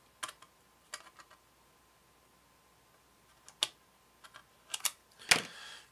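Sharp little clicks and taps of plastic model-kit parts being pressed and handled, coming singly and in pairs with quiet between, more of them and louder near the end as the wing part is moved.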